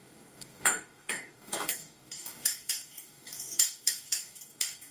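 Cutlery clinking and scraping against a small ceramic bowl as a dry spice rub is stirred, a quick irregular series of sharp clicks starting about a second in.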